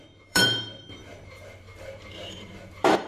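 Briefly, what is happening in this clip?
Six sharp metal-on-metal strikes, each ringing briefly.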